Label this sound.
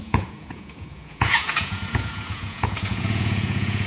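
motorcycle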